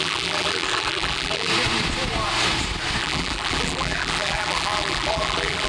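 An engine running steadily with a constant low drone, with indistinct talking over it.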